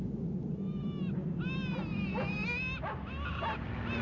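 A steady low rush, like wind, under a run of short, high, arching animal-like calls. The first call comes about a second in, and several more follow, some overlapping.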